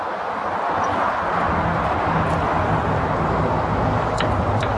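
Steady outdoor road-traffic noise, with a vehicle's low engine hum swelling from about half a second in. A few faint clicks come near the end.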